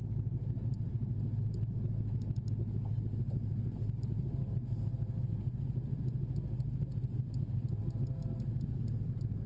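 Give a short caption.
Boat motor running steadily, a loud, even low rumble.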